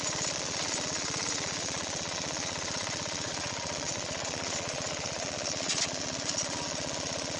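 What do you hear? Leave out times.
Craftsman riding lawn mower engine running steadily and loud.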